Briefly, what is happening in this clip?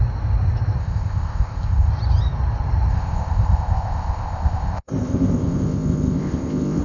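Outdoor wildlife ambience: a steady high insect drone.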